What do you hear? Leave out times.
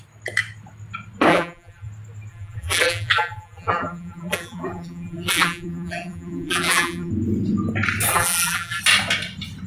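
Screwdriver and steel parts clicking and clinking inside an automatic transmission's aluminium case as the B2 clutch pack is pried out: a dozen or so sharp, irregular metal clicks, with some scraping in between.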